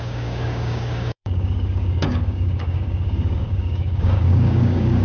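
Engine of a Ranger side-by-side utility vehicle running while it drives over rough, grassy ground, with a momentary break in the sound about a second in. Near the end the engine note rises and gets louder as it pulls harder.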